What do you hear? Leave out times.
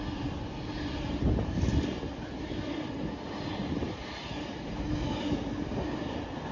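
Long container freight train passing through.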